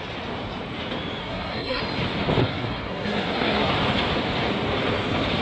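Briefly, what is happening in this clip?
Demolition machinery tearing and crushing corrugated metal sheeting and steel framing.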